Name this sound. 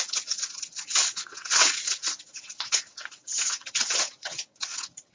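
foil wrapper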